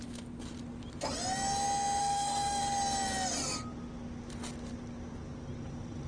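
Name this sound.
hydraulic pump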